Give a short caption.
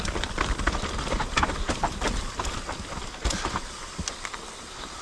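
Mountain bike riding down a rough trail: tyres running over stones and roots, with the bike rattling in a dense run of sharp knocks and clicks over a low rumble.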